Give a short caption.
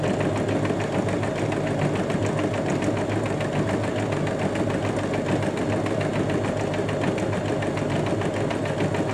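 Singer 2263 Tradition sewing machine running steadily at a fast, even stitching rhythm, sewing an overlock (overcast) stitch along a fabric edge with the overcast presser foot.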